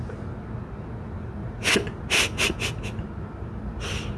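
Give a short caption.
A cat sneezing in a quick bout: five short, sharp sneezes close together.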